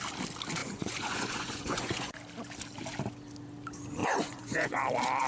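A black dog on a pool float barks and growls as it snaps at splashing water, with a sharp bark about four seconds in. Water sprays and splashes throughout.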